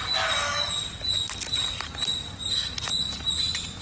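Paperboard box of an Apple 20W charger being opened by hand: a brief rustle of card flaps, then several sharp small clicks as the tuck flaps and inner tray are pulled free. A steady high-pitched whine sits in the background throughout.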